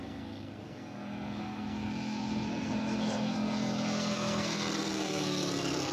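Quarter-scale RC Hawker Sea Fury's Moki 250cc five-cylinder radial petrol engine running in flight. It grows louder as the model comes past about four and a half seconds in, and its pitch falls as it goes by.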